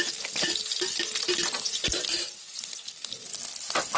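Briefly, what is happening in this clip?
Chopped onion and green chilli dropped into hot oil in a kadhai, sizzling loudly, with a steel spoon clinking against a steel plate and the pan.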